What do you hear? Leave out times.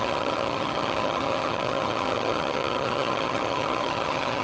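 Refrigerant recovery machine running steadily, its compressor pulling refrigerant out of an air-conditioning system, with a constant hum and whine. The recovery is in progress and the system pressure is dropping.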